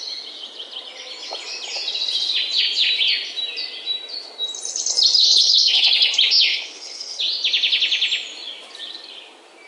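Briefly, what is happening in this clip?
Curry leaves, garlic and dried red chillies crackling and spluttering in hot oil in an aluminium pot as they are stirred.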